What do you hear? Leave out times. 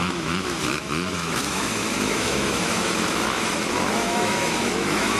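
Motocross motorcycle engines revving.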